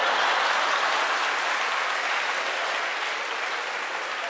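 Audience applauding, breaking out all at once and slowly dying down.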